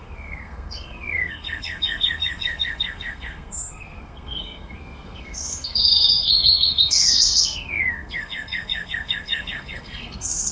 Sound effects > Animals
Morning Birds in my bacjyard in Virginia.
These are the sounds of my backyard. The sounds of the birds of Virginia in April.
bird, Birds, sounds, Virginia